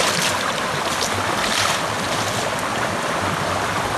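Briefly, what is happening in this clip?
Steady rushing of a shallow, muddy stream running over rocks.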